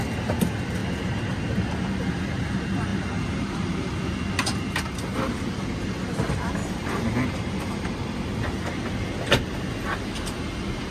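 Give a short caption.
Aircraft boarding ambience: a steady low hum of cabin air and ventilation, with other passengers' voices and a few sharp knocks.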